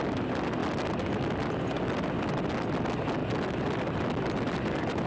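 Loud, steady wind buffeting the microphone over the running engine and tyres of an open off-road vehicle driving a gravel dirt road.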